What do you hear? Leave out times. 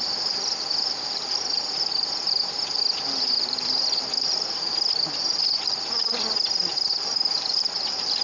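Steady insect chorus: a continuous high-pitched trilling in two close pitches, cricket-like, that runs without a break.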